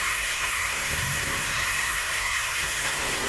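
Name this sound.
water tap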